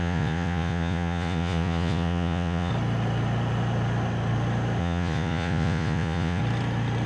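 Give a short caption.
Honda 3000i inverter generator running steadily.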